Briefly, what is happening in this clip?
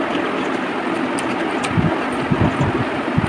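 Close-miked chewing and mouth sounds of a person eating curry and rice by hand: irregular soft low thuds with occasional sharp clicks, over a steady background hiss.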